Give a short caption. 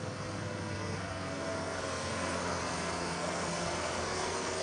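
Heavy diesel truck engine running under load as a self-loader truck hauling an excavator drives a winding road.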